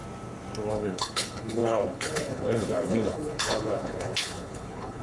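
Fork and knife clinking and scraping on a ceramic plate, with several sharp clinks between about a half and four and a half seconds in. Voices of people talking at nearby tables run underneath.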